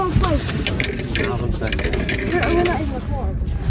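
A quick run of small clicks and rattles about a second in, and a few more later, over voices talking in the background.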